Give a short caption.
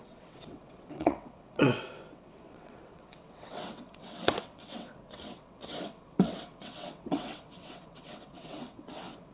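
A paint brush stroking paint onto the ribbed, fluted side of a round table: soft scratchy brushing strokes.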